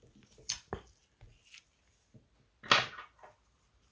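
Light clicks and knocks from handling a wristwatch as it is taken out of a timegrapher's clamp and turned over, with one louder, longer knock about three seconds in.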